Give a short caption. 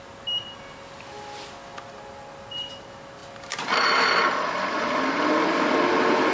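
CNC milling machine drilling the case-stud holes in an air-cooled VW engine case.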